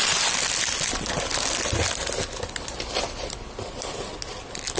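Clear plastic bag packaging crinkling and crackling as a wrapped idol is handled and lifted out. It is loudest in the first couple of seconds, then softer with scattered crackles.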